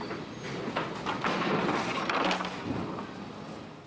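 Demolition debris, broken wood and drywall, clattering and cracking as it is tossed into a steel dumpster: a jumble of knocks and crashes that fades out near the end.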